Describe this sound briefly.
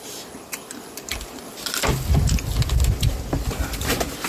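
A metal spoon clicking and scraping on a banana leaf as small round fruits in chili paste are stirred and scooped.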